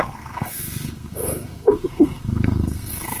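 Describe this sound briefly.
Domestic cat purring, a low rumble that swells and fades with each breath.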